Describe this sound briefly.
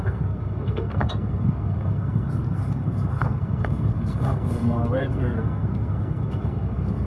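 Flatbed trailer strap winch being worked.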